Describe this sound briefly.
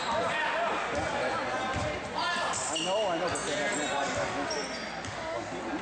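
Basketball game in a gym: the ball bouncing on the hardwood court and sneakers squeaking, over spectators talking and calling out.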